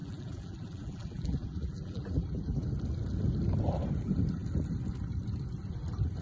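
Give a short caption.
Low, steady rumble of an idling boat motor.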